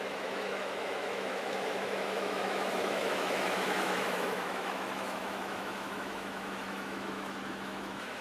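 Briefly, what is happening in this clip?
Car and street noise.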